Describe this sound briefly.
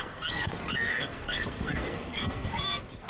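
Rapid series of coyote yips.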